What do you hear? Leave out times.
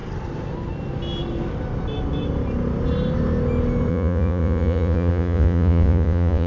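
Vespa scooter riding through road traffic: engine and wind rumbling on the microphone, growing louder as the scooter gathers speed.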